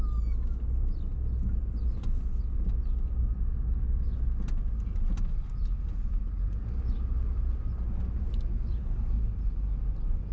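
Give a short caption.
Car driving slowly on a gravel track, heard from inside the cabin: a steady low rumble of engine and tyres, with small stones ticking and popping under the tyres.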